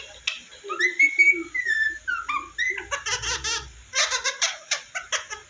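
Indian ringneck parrot whistling and chattering: a whistled note that rises and falls about half a second in, then a quick run of harsh chattering notes.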